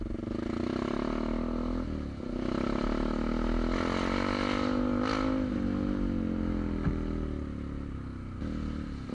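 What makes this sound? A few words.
motorcycle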